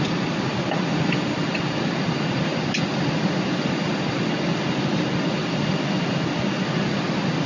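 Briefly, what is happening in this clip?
Steady hum inside a Boeing 747-400 cockpit as the airliner taxis slowly in to the gate, its engines and air systems running. A few faint clicks sound over it.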